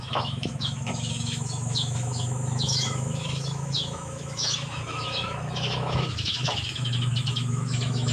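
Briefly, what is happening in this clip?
Birds chirping busily in many quick, short calls over a low steady hum.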